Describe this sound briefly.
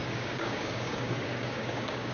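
Handling in a leather vest's zippered pockets.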